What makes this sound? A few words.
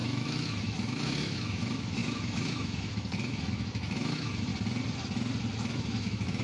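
motorcycle engine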